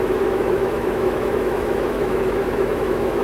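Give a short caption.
BMW 7 Series E66 engine idling steadily with the air conditioning running on high, a constant hum that does not change.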